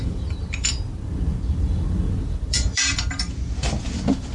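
Sharp clinks of metal on porcelain as a toilet flush lever is set down on a porcelain tank lid: a click at the start and another just under a second in, a louder cluster of clinks about three seconds in, and a duller knock near the end.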